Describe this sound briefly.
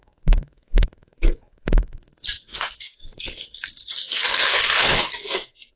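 Trading cards being handled.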